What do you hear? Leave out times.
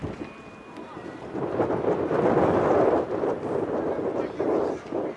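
Indistinct voices of several people talking, with wind noise on the microphone.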